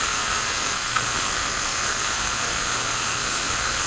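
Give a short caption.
Loud, steady hiss of recording noise that does not change.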